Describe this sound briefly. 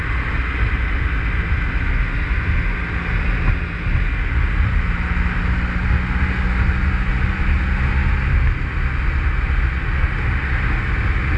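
Motorcycle engine running steadily at road speed, under heavy wind rush on the microphone.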